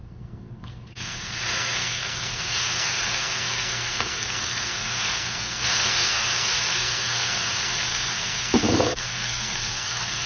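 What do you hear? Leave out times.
Hamburger patty sizzling in a hot ridged grill pan.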